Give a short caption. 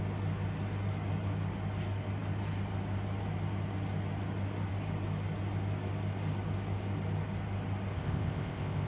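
Steady low mechanical hum that does not change.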